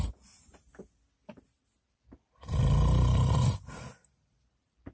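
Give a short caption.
A person snoring.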